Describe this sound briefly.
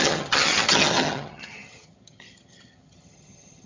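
Ryobi cordless drill driving a screw through a metal sliding-door guide into a pre-drilled hole.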